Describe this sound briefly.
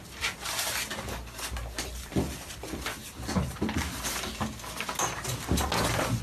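Paper pages of a spiral-bound book being flipped and rustled by hand, in short irregular rustles.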